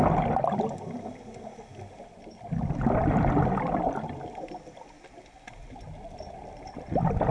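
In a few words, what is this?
scuba bubbles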